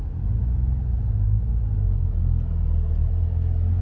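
Porsche Cayman's flat-six engine running at low speed as the car drives slowly past close by. It is a steady low engine note that grows louder about half a second in.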